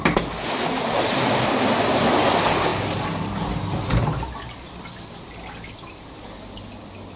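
Floodwater gushing in under the bottom edge of a sectional garage door as its flood seal is released and the door lifts, loud for about four and a half seconds and then settling to a quieter steady flow. A couple of knocks near the start as the door shifts.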